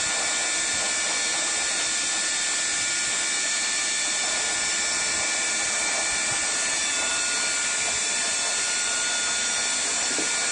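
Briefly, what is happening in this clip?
Shop vacuum running steadily with a high hiss and a steady whine, its hose sucking dirt and debris off a boat's bare hull floor.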